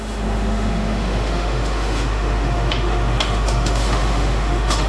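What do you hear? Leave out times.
Light metal clinks and taps as an aluminium pressure cooker's lid is lifted off and a steel pot-gripper clamps onto the steaming plate inside, over a steady low hum.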